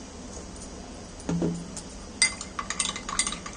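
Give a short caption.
Steel spoon clinking against a drinking glass while honey is stirred into a glass of herbal kadha. A few separate knocks come first.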